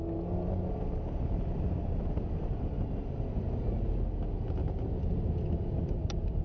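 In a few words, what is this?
car engine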